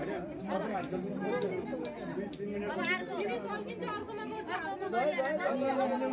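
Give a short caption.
Several people talking at once, a steady overlapping chatter of voices.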